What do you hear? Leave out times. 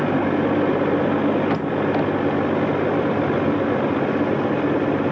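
A fishing boat's engine running steadily, an even mechanical drone heard on deck.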